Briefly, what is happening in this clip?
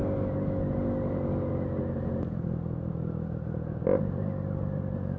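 KTM Duke 200's single-cylinder engine pulling hard under acceleration.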